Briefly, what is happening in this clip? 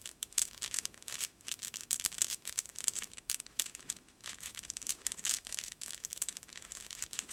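Long acrylic nails picking and scratching through hair at the scalp: a dense, fine, close-miked crackle of strands rubbing and nail tips scratching, with two recordings of the same picking layered together.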